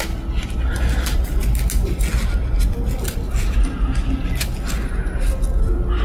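Small knife scraping and cutting bark from a Chinese juniper bonsai trunk to carve a shari (stripped deadwood). It makes scattered sharp clicks and short scrapes.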